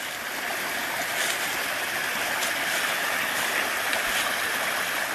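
A small stream running, a steady even rush of flowing water. A few faint clicks sound over it, and it fades a little near the end.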